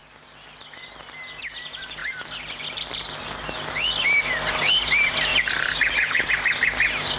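Birdsong fading in: many small birds chirping and trilling, with quick arching whistled calls repeated throughout, over a faint steady low hum.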